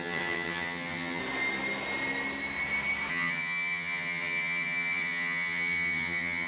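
BMW X5 F15's tuned four-cylinder engine running under load in sixth gear on a chassis dynamometer, tyres driving the rollers at about 114 km/h. A loud high whine rises slightly and then holds over the engine's low drone, like an airplane.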